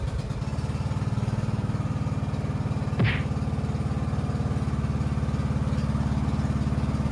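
Craftsman riding mower engine catching and settling into a steady run. Its carburetor's choke spring is broken, so the choke flap does not return on its own. A brief sharp sound cuts through about three seconds in.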